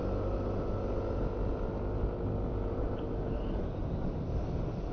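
Motorcycle engine running at a steady pitch while riding uphill, with wind rumbling on the microphone. The engine tone eases about four seconds in.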